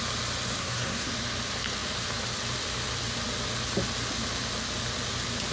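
Drained instant noodles and spicy sauce sizzling in a pot on the hot stove: a faint, steady hiss, with a small click about three and a half seconds in.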